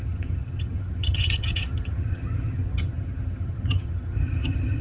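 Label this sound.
hand tools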